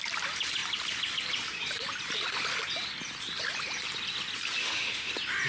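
Small birds chirping, with a quick trill about half a second in, over a soft wash of water.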